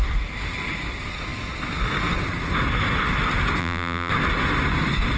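Wind rumbling on a GoPro's microphone while riding down a slope, with the hiss of a snowboard sliding over hard-packed snow. The hiss gets louder about two and a half seconds in.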